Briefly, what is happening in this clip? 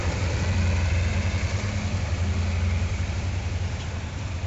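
Ore freight train's covered hopper wagons rolling past, wheels clacking over the rail joints.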